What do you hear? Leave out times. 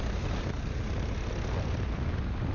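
Go-kart engine running hard at racing speed, heard from a camera on the kart, with wind rushing over the microphone. It is a steady, loud noise with a strong low rumble.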